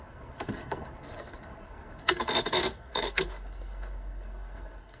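Tiller handle brace and its cap screws and lock nuts being fitted to the metal handles: scattered clicks, with a brief burst of clicking and rattling a little over two seconds in. A low rumble runs through the last two seconds.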